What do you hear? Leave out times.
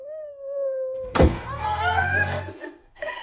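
A woman crying in exaggerated, drawn-out wails that waver in pitch.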